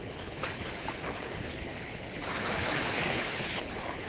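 Small surf waves washing onto a sandy beach, with wind rumbling on the microphone. There is a brighter rush of noise for over a second about halfway through.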